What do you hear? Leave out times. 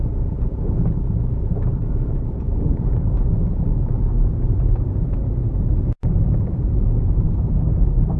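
Four-cylinder 1.9 TDI turbodiesel of a VW Golf Mk4 running at low revs, heard from inside the cabin, along with tyre and suspension noise from a rough dirt track.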